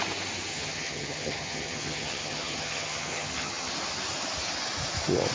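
Waterfall: falling water rushing steadily as an even hiss, with a short bump near the end.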